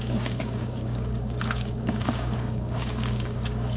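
A spatula stirring mayonnaise-dressed bow-tie pasta salad in a glass bowl: soft wet stirring with a few faint clicks of the spatula against the glass.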